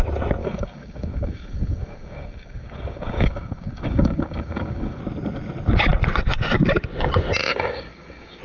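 Shallow stream water sloshing and splashing close to the microphone as someone moves in it and handles gear, with a quick run of louder splashes and knocks from about five and a half seconds in, the loudest near the end.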